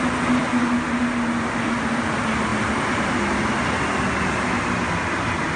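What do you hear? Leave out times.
Montreal Metro rubber-tyred train running along the platform, a loud rumble of tyres and running gear with a whine that falls in pitch.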